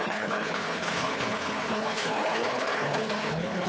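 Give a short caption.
Several demolition derby cars racing on a dirt figure-8 track. Many engines run together, their pitch rising and falling over and over as the cars back off and accelerate again.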